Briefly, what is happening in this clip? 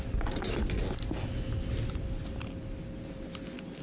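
Knocks, clicks and rustling from gear being handled aboard a bass boat, over a low rumble.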